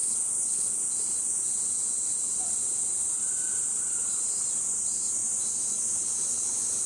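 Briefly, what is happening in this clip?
Loud, steady, high-pitched drone of a summer cicada chorus, with a fainter rhythmic pulsing of other insect calls beneath it.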